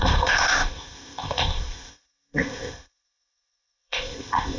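Computer keyboard keystrokes clicking faintly, a handful of separate taps as new lines are started in the editor, broken by stretches of dead silence in the middle.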